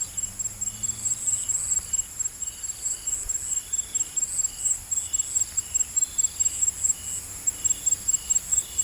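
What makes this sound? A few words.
cricket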